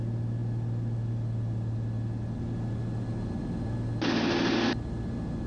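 Twin piston engines of a Cessna 340 droning steadily at reduced power, about 21 inches of manifold pressure, heard inside the cabin. About three and a half seconds in, a loud burst of sound cuts in and stops sharply after under a second.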